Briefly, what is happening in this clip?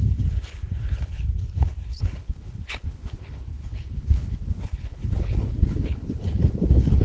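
Footsteps of a hiker walking on a dirt trail.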